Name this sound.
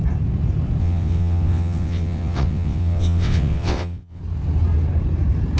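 hand tools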